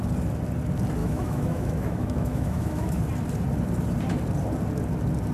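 Matsudai Kisen ferry under way, its engines giving a steady low rumble with some rushing noise over it.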